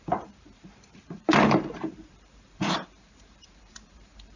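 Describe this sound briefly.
Medicine bottles, tubes and boxes being set down and shifted about inside a wooden crate: a handful of irregular knocks and clunks.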